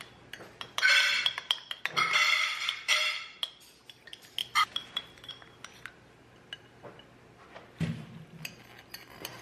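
Metal spoon stirring salad dressing in a ceramic bowl: a quick run of clinks ringing against the bowl's sides for a couple of seconds, then lighter, scattered taps.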